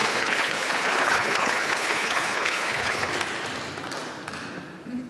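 Audience applauding, fading out about three and a half to four and a half seconds in.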